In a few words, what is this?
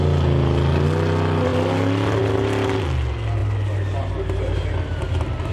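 race car engine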